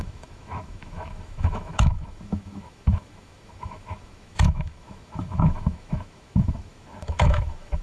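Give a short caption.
Hands taking apart a vintage Tonka pressed-steel toy Jeep Wagoneer: a screwdriver works at the chassis, a wheel-and-axle set comes free and the steel body is lifted off its plastic interior. The sound is irregular clicks, scrapes and rattles, with a few sharp metal knocks.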